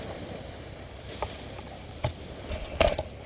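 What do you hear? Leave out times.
Paraglider risers and lines being handled, with rustling and a few sharp clicks of the metal hardware.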